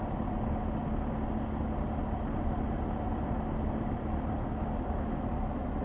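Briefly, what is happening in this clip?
BMW R1200GS Adventure's boxer-twin engine running at a steady road speed, with wind noise on the microphone.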